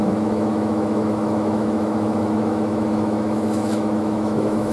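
Steady background hum on a repair bench, with a few constant tones under an even noise. A couple of faint short ticks or rustles come near the end.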